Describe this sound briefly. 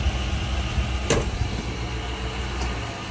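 A V8 SUV's engine idling steadily.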